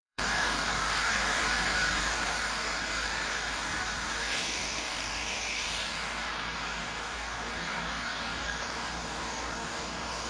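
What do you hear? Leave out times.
A diesel engine idling steadily.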